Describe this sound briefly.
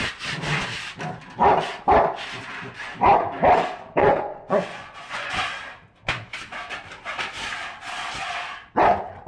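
Rottweiler barking over and over in rough, loud barks.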